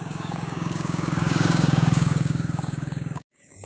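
A motor vehicle passing close by: its engine sound swells to a peak about two seconds in, then fades. The sound cuts off abruptly near the end.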